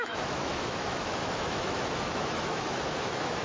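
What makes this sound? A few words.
river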